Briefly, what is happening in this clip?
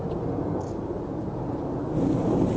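Wind buffeting the microphone as a loud, uneven low rumble.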